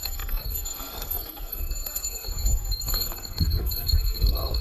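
Rumble and handling noise as a freshly caught white-eye bream is picked up off the sand and unhooked by hand, over thin steady high-pitched tones. A short wavering hum comes near the end.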